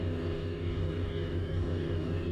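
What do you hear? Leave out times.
Tour boat's engine running steadily, a constant low hum at an even pitch with no change in speed.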